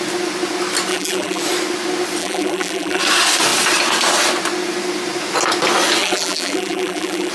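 Wood-carving chisels and gouges clicking and clinking as they are handled and picked up from a wooden desk, with a longer brushing swish about halfway through. A steady low hum runs underneath.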